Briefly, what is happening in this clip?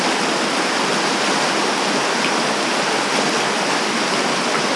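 Mountain stream rushing steadily, an even wash of flowing water.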